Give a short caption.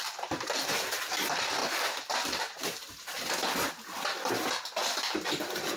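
Horsehair plaster being broken and pulled off wooden lath by hand and with a hammer: repeated cracking, scraping and clattering as chunks break away and fall.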